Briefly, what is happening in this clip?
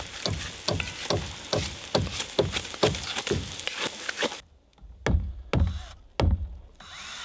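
Woodworking sounds.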